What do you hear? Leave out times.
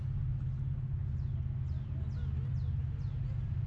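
Steady low hum of a mobility scooter driving along a paved path.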